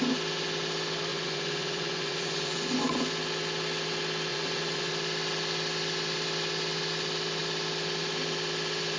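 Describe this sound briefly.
An engine running steadily at idle, a constant hum.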